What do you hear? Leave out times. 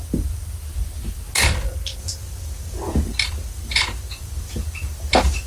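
Kittens play-fighting and pouncing on a carpeted floor among their toys: scattered soft thumps and sharp clicks.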